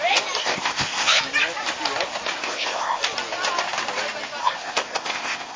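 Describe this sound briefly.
Miniature railway passenger carriages rolling past, their wheels clicking in quick, irregular succession over the rail joints, with passengers' voices.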